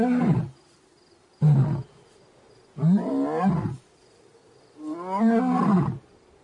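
Male lion roaring: four loud calls about a second and a half apart, each rising and then falling in pitch.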